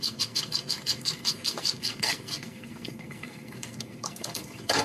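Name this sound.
ratchet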